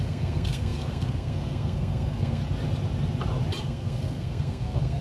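Night market background: a steady low rumble with indistinct voices and a few brief sharp clinks.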